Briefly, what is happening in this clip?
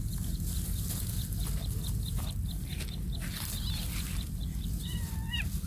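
Outdoor field ambience: a steady low rumble and a fine pulsing insect trill.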